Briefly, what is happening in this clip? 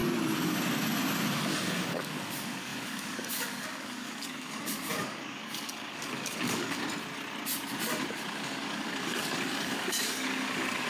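Automated side-loading garbage truck running at the curb, its diesel engine droning steadily with several sharp clanks.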